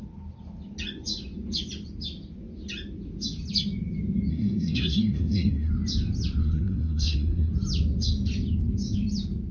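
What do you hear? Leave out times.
Small songbirds chirping, many short high calls in quick succession, over a steady low rumble.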